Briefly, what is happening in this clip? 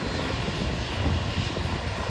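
Airliner's engines running loud and steady as it passes.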